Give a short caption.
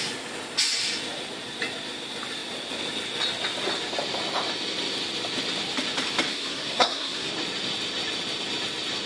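CBK PI-6-6 portable inline filler-crowner running while it fills beer bottles. A steady machine noise carries a constant hiss.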